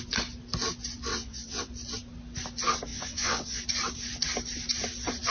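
Pencil scratching on paper in short, quick strokes while drawing light hatch marks: a faint, irregular run of brief scratches, several a second.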